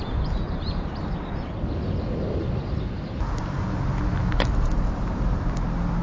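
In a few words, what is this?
outdoor ambience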